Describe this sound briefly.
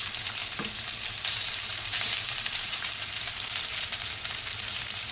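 Thin-sliced marinated beef and ginger searing in hot oil in a nonstick skillet, sizzling steadily, with scattered taps and scrapes of a wooden spatula against the pan and a steady low hum underneath.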